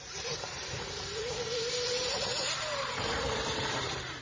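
Electric motor of a Zero FX dirt bike whining as it rides past, the pitch wavering as the throttle is worked, rising and then falling away. A short rush of noise about three seconds in.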